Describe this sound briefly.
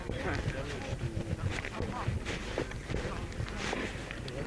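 Pitch-side sound of an amateur football match: distant shouts of players and spectators over open-air background, with several sharp knocks scattered through it.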